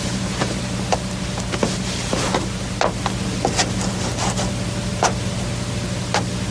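Soft, irregularly spaced clicks and knocks over a low steady hum, from a door being opened and footsteps crossing the room.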